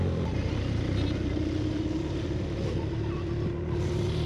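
Auto-rickshaw engine running as it drives along, heard from inside the cabin: a steady low drone with a whine that comes in about a second in and slowly rises in pitch.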